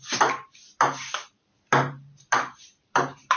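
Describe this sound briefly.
Table-tennis rally on a wooden dining table.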